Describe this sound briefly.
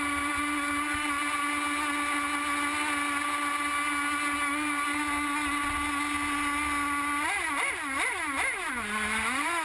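Two-stroke nitro glow engine of a radio-controlled model boat running at high speed, heard from on board: a loud, steady high-pitched whine.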